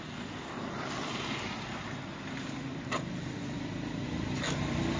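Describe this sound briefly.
A motor vehicle's engine running nearby.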